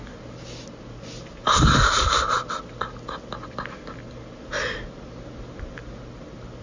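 A dog lying on a bed breaks wind loudly about one and a half seconds in: one sudden deep burst that trails off over about a second, the sign of an upset stomach. A smaller, fainter sound follows about four and a half seconds in.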